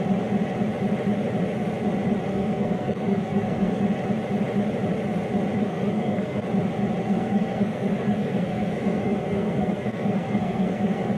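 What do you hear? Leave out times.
Diesel locomotives running with a steady, even drone.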